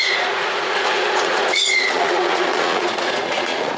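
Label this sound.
passenger train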